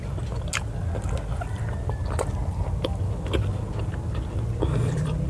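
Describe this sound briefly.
Close-miked chewing as a person eats fish, rice and radish by hand, with many sharp wet mouth clicks and smacks, over a low steady rumble.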